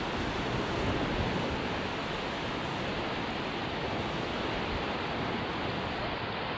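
Steady rushing noise of wind on the microphone, with low gusty buffeting underneath.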